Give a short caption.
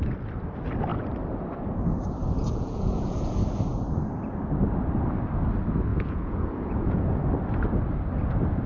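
Wind buffeting the microphone in a steady low rumble, over surf and shallow water washing across a rocky beach.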